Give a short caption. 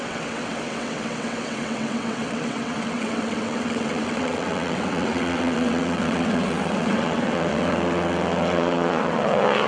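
North American T-6 Texan's nine-cylinder Pratt & Whitney R-1340 Wasp radial engine and propeller droning through low flybys.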